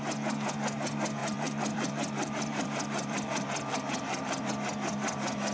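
Eurocopter EC135 twin-turbine helicopter running: a steady engine hum with an even, fast chopping beat of about six or seven pulses a second.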